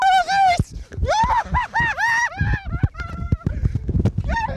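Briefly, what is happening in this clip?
Excited, jubilant shouting and yelling from men celebrating.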